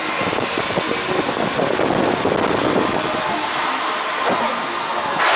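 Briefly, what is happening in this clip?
Riding noise aboard a circling Astro Orbiter rocket: a steady rush of air with many light rattling clicks.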